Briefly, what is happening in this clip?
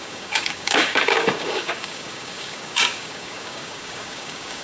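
Bolt of a Savage Model 116 .30-06 rifle being worked after a shot: a string of sharp metallic clicks and clacks.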